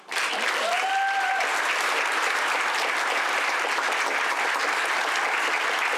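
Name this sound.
applause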